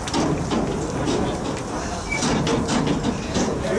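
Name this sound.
whistle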